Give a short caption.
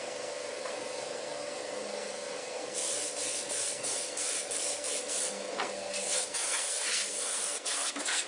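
Hissing spray in many quick on-off bursts, over a steady hum.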